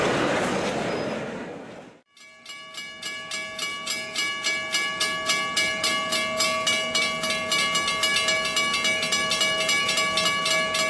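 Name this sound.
train horn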